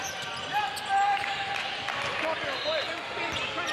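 Basketball game sound in a large gym: a basketball bouncing on the hardwood court amid overlapping voices and shouts from players and spectators.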